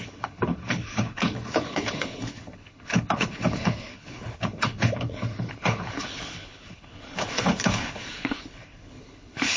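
Irregular metallic clinks, knocks and scrapes of a 16 mm spanner being worked free by hand from a cramped spot in an engine bay.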